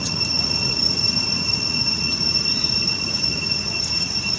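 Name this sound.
cicada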